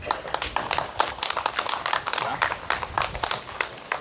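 Scattered applause from a small group of people clapping their hands, with uneven claps several times a second.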